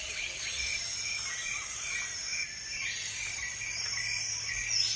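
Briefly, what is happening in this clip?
Jungle ambience: insects trill steadily throughout.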